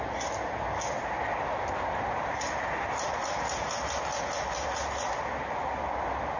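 Airsoft guns firing: a few scattered shots, then a quick string of about ten shots, roughly four to five a second, starting about two and a half seconds in and stopping about two seconds later. A steady background noise runs underneath.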